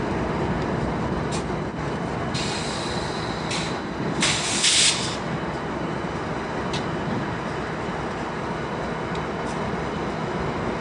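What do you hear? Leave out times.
Idling BNSF diesel freight locomotives: a steady low diesel rumble.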